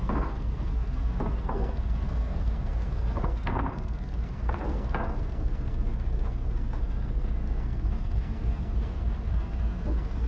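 Wooden deck boards knocking and clattering as they are lifted off a boat's fuel-tank hatch: several short knocks in the first half, then none. A steady low rumble runs underneath throughout.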